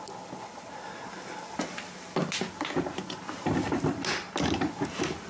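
The metal latch of a vintage hard-shell suitcase being unfastened and the lid handled: a string of small clicks and knocks starting about one and a half seconds in, with one sharp click near the middle.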